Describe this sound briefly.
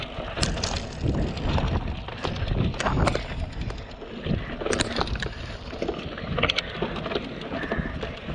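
Mountain bike rolling over a rocky dirt trail: tyres crunching on grit and the bike rattling, with frequent sharp knocks as it bumps over rocks, over a low rumble of wind on the microphone.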